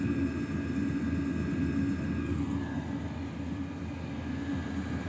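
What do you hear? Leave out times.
Chinese diesel air heater running: a steady whirring blower and burner noise over a low hum.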